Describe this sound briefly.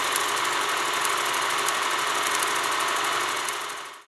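A small machine running steadily with a fine, rapid clatter.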